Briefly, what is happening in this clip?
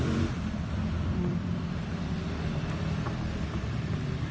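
A motor engine running with a steady low hum, alongside a wooden stick stirring duco paint in a bucket.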